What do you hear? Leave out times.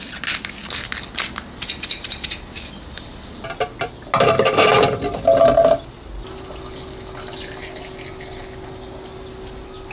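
Kitchen food-prep sounds of cucumber toast being assembled.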